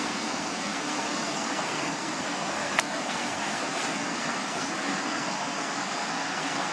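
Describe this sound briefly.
Steady outdoor background noise with a faint low hum throughout.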